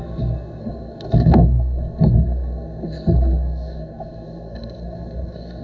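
Low rumbling noise with a few dull knocks and thumps, the loudest about one and a half seconds in.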